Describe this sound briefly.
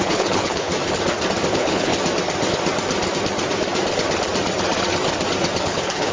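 Front-loading washing machine spinning hard with a heavy object loose in its drum: a steady, dense clatter of the load banging around and the cabinet rattling as the badly unbalanced machine shakes itself apart.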